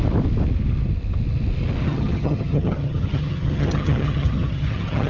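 Wind buffeting the microphone: a loud, steady low rumble, with a few faint clicks and knocks through it.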